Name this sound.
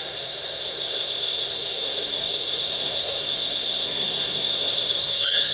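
lory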